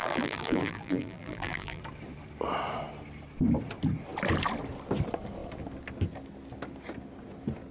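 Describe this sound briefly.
Bass thrashing and splashing at the water's surface beside the boat as it is hand-landed by the lip, in several bursts of splashing.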